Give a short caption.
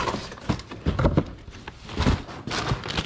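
Boxed toys and cardboard packaging being shifted and pulled out of a bulk bin: irregular rustling and scraping.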